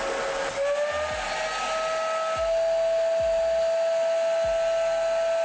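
Wet-and-dry vacuum cleaner running with a plastic bag holding a 2-litre bottle sucked onto its hose end, making a steady whistling whine over rushing air. The whine steps up in pitch about one and a half seconds in and then holds.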